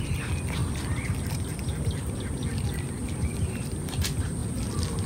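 A cat chewing raw fish, small irregular clicks of its mouth and teeth on the flesh, over a steady low rumble and a thin high-pitched whine.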